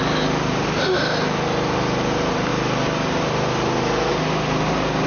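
A woman crying: one short sob with a sharp breath about half a second in, over a steady low hum.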